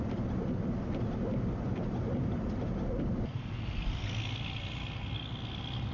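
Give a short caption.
Steady low rumble of idling vehicle engines, a fire engine among them.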